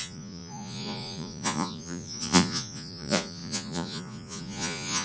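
Irregular light clicks and knocks of a netbook's plastic case and a screwdriver being handled and set down on a wooden table, about a dozen sharp taps at uneven intervals.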